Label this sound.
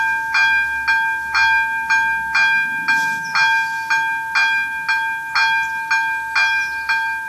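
level crossing bell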